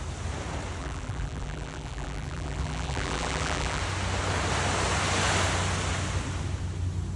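Small ocean waves breaking and washing up a sandy beach, swelling about halfway through and fading near the end. A steady low rumble of wind on the microphone runs underneath.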